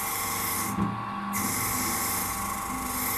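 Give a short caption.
Small rotary power tool running with a steady high whine while its brush or sanding attachment hisses against a folding knife's liner, taking off oxidation. The hiss drops out briefly several times while the motor whine carries on.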